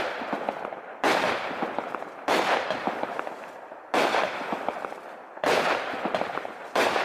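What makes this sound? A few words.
firework cake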